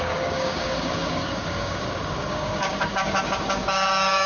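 Heavy trucks running, then a truck horn gives about six quick toots about three seconds in, followed by one long held blast near the end.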